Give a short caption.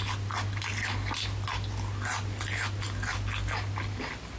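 Close-up eating sounds: a person biting and chewing spicy sauced strips by hand, with many sharp mouth clicks and crunches.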